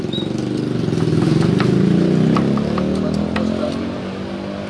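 A vehicle engine running close by, loudest about two seconds in, with a slight drift in pitch. Sharp knife taps on a wooden cutting board as beef is chopped.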